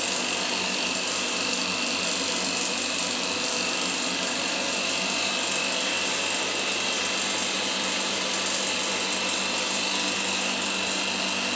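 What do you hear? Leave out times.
Electric damp-proof-course injection pump running steadily, pumping fluid through hoses to probes drilled into the brickwork: a constant hum with a steady high whine above it.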